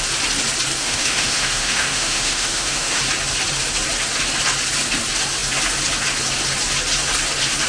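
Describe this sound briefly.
Steady rush of a small waterfall pouring and splashing onto rocks.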